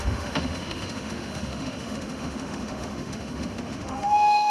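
Miniature 7¼-inch gauge train running along the track, then a single whistle blast about four seconds in, held for nearly a second; the whistle is the loudest sound.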